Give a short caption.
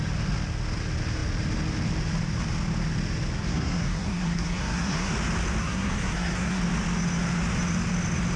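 Wind buffeting the microphone of a moving motorcycle, over the steady running of a Honda VFR800's V4 engine.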